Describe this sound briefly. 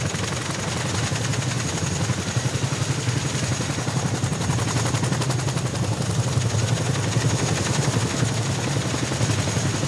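CH-47 Chinook helicopter's tandem twin rotors turning at speed, a steady rapid chopping of blade slap with a thin high whine held throughout.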